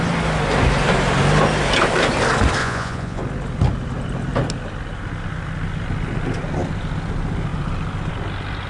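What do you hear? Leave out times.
A car engine idling steadily with a low hum, and a few sharp knocks now and then.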